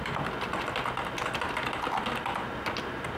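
Computer keyboard being typed on: a quick, uneven run of keystrokes that thins out to a couple of single taps after about three seconds.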